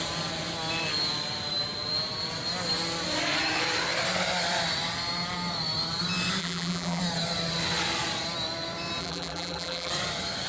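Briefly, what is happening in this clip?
Tricopter's electric motors and propellers whining in flight, the pitch rising and falling as the throttle changes.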